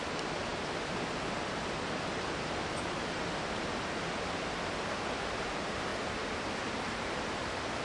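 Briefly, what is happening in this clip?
Steady rushing of a mountain river, an even wash of water noise that does not change.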